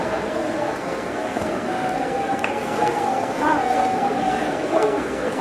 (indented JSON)
{
  "title": "Skopje, Gradski Trgovski Centar - Flute Busker",
  "date": "2014-10-13 17:14:00",
  "description": "Man playing a traditional flute in Gradski Trgovski Centar, Skopje.\nBinaural recording.",
  "latitude": "41.99",
  "longitude": "21.43",
  "altitude": "252",
  "timezone": "Europe/Skopje"
}